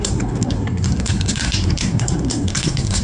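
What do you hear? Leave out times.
Foil wrapper of a Pokémon booster pack crinkling in the hands and being torn open, with many sharp crackles.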